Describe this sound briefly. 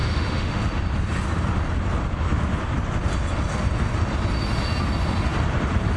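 Freight train of ethanol tank cars rolling past, a steady rumble of steel wheels on rail.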